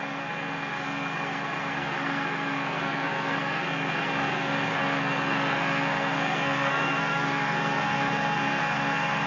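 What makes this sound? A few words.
truck engine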